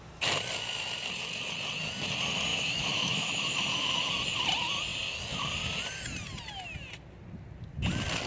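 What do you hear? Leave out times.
Cordless drill with a spade bit boring holes through plywood form panels, its motor whine rising and falling as each hole is cut. The sound breaks off abruptly a couple of times.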